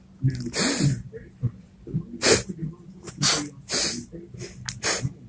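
Small dog snorting and huffing, a series of short breathy puffs of air about a second apart.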